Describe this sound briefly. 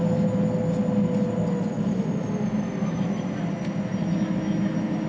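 Cabin noise inside a Boeing Jetfoil 929 hydrofoil: a steady heavy drone from its two gas turbines and waterjet propulsion.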